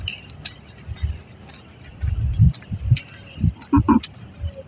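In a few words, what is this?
microphone handling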